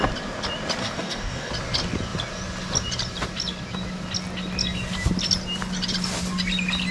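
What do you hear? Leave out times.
Many small birds chirping, in quick short calls scattered throughout, over a steady low hum.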